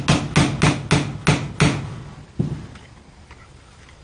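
Small hammer tapping the trigger pin of a Tec-9's fire control group home: about eight quick, sharp taps at about four a second, then one lighter tap and quiet.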